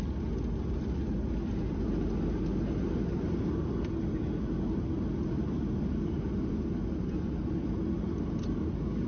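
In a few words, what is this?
airliner cabin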